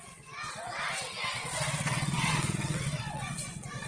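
Many children's voices chattering and calling at once as a group of schoolchildren walks in procession. A low rumble swells under the voices in the middle and fades again.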